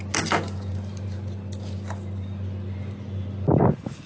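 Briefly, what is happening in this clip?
Small plastic clicks and taps as a cassette tape's plastic shell is handled and turned over by hand, over a steady low hum.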